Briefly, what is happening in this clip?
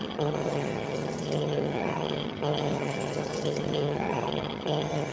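Morey 12-inch vertical shaper running through its strokes while cutting an internal keyway in steel.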